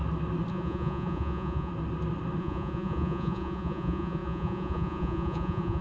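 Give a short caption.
Steady in-flight drone of a KC-135 tanker heard from inside the boom operator's pod: engine noise and rushing air with a constant low rumble and several steady hums, unchanging throughout.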